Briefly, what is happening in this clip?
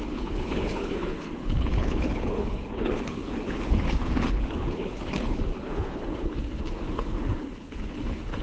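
Wind buffeting the microphone over a steady, heavy rumble of movement, with frequent short knocks and scrapes throughout.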